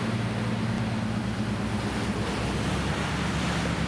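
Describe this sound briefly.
Ocean surf breaking against a rocky shore: a steady wash of waves, with a low steady hum underneath.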